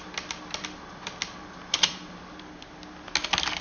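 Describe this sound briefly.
Typing on a computer keyboard: a few scattered keystrokes.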